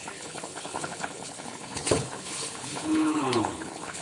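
A taro-stem and roselle-leaf curry bubbling in an aluminium pan on a gas stove, with a ladle knocking once against the pan about halfway through. A short, low call that falls in pitch is heard a little later.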